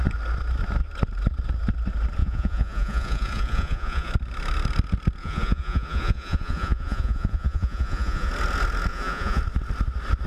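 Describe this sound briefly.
Rental go-kart engine running steadily at speed, heard close up from on board the kart, with a constant low rumble beneath a steady engine drone.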